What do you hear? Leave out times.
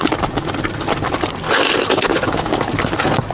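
Close-up mouth sounds of someone eating raw shrimp: repeated wet smacks, sucking and chewing.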